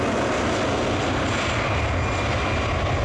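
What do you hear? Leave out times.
Jet airliner's engines running loudly: a steady rush with high whining tones above it.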